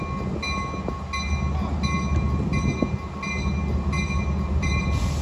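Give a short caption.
Passenger train standing at a station platform with its diesel locomotive idling in a low rumble.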